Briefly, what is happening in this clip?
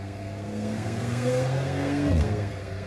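Porsche 911 GTS (992) twin-turbo flat-six engine accelerating hard through the gears.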